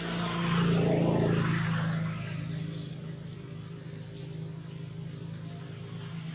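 A motor vehicle's engine passing by: its sound swells to a peak about a second in, then fades back to a steady low engine hum.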